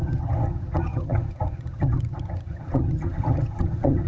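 Wind rumbling on the microphone over water rushing and splashing along the hull of a six-person outrigger canoe, with repeated splashes from the crew's paddle strokes.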